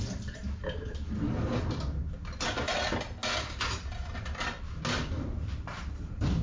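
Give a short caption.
Scattered knocks and rustling on a countertop.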